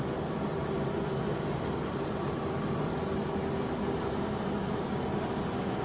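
Steady drone of an LCAC hovercraft's gas-turbine engines, propellers and lift fans under way, heard inside the crew cabin, a constant noise with a faint steady hum in it.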